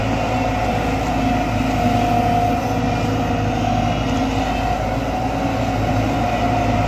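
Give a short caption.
JCB tracked excavator's diesel engine running steadily as the machine digs in wet mud. A steady higher tone sits above the engine's low drone, and the level rises and falls a little.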